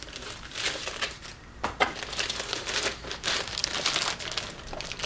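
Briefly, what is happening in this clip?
Clear plastic wrapper around a laptop crinkling irregularly as it is handled and pulled off.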